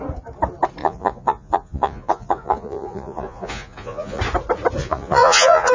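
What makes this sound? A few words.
rooster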